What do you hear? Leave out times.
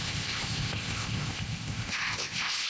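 Sliced garlic frying in hot oil in an iron wok, sizzling steadily.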